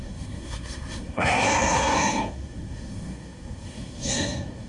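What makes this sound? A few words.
dog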